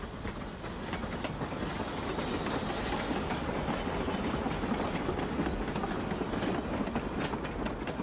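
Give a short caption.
A narrow-gauge train hauled by 1875 wood-burning steam locomotives passes close by, its passenger cars rolling past with a steady clickety-clack of wheels over rail joints.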